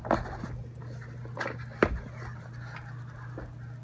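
Cardboard boxes being handled and a box lid opened, with rustling of the packaging and a few sharp knocks of cardboard, the loudest about two seconds in.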